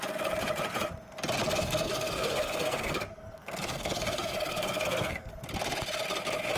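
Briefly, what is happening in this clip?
Wood lathe turning a log while a hand-held gouge cuts into it, shavings tearing off in a loud rough rasp over the lathe's steady hum.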